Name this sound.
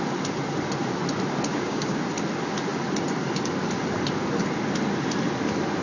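ticking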